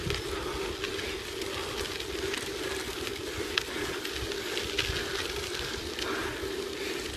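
Travelling along a sandy dirt track: a steady rolling hum with scattered crackles of grit underneath, and low wind rumble on the microphone.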